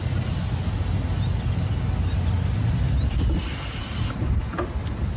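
Hose-fed coil-cleaner spray gun hissing as it soaps up a dirty condenser coil, then cutting off about four seconds in. Underneath there is a steady low rumble and a couple of light knocks.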